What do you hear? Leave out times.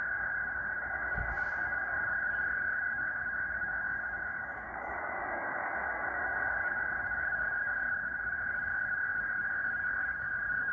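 NAVTEX marine broadcast from Iqaluit Coast Guard Radio (VFF), received in upper sideband on a Tecsun H-501X portable shortwave receiver and heard through its speaker: a continuous two-tone frequency-shift data signal, a steady high-pitched warble over shortwave static.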